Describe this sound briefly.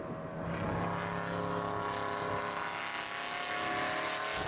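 Historic race cars passing one after another on a circuit, engines held at high revs with pitch falling sharply as each car goes by and at lifts or gear changes; a Mini 1300 passes first and a Cobra Daytona Coupé replica later. Wind noise buffets the microphone throughout.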